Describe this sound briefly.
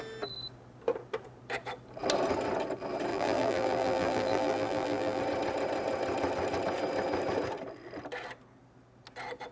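Janome computerized sewing machine topstitching a fabric tab that holds two metal D-rings. A few clicks and two short beeps.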